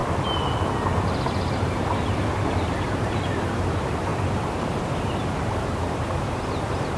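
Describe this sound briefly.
Outdoor ambience.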